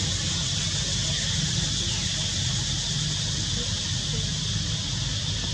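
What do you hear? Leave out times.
Steady outdoor ambience: a continuous high insect drone, with a low rumble underneath.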